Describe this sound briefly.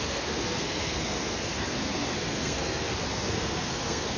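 Loud, steady rush of whitewater from the Una River's rapids and waterfall cascades.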